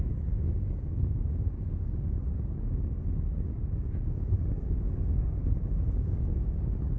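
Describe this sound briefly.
Steady low rumble of a car driving on a paved country road, engine and tyre noise heard from inside the cabin.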